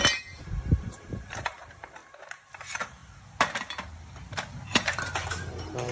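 Loose metal motorcycle engine parts clinking and knocking in a parts tray as they are moved: a dozen or so sharp, separate clinks with a short ring, irregularly spaced. A low hum comes in near the end.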